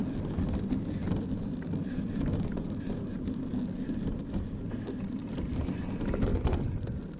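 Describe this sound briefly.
Mountain bike ridden over rough off-road ground: a steady low rumble from tyres and rider's movement, with several rattles and knocks from the bike over bumps.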